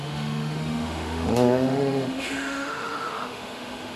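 Creality Ender 3 Pro stepper motors humming as the printer homes its axes with the BLTouch probe. A click about one and a half seconds in, a louder wavering whine, then a whine that falls in pitch as a motor slows.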